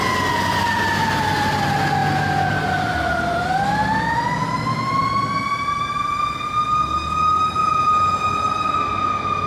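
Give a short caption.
Fire engine siren wailing. The pitch rises quickly and falls slowly.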